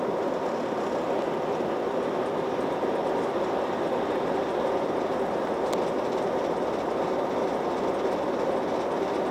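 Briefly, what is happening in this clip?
Steady mechanical noise inside a city bus, its engine running.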